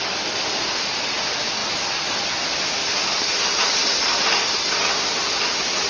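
Steady hiss of rain falling on wet pavement, with a few faint taps around the middle.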